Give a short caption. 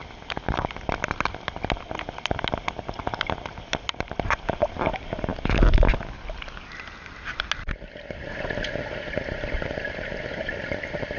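Raindrops striking a swimming pool's surface, heard from underwater: a dense, irregular patter of sharp ticks and clicks.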